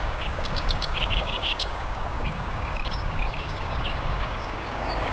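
Zitting cisticola calling: a quick run of short 'jat jat jat' notes about half a second in, then a few scattered notes, over a steady low rumble.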